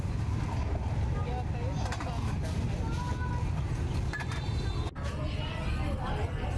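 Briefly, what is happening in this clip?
Steady low rumble of road traffic and engines.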